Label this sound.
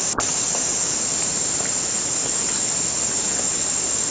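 insects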